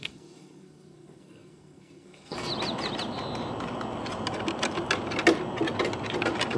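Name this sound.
dog claws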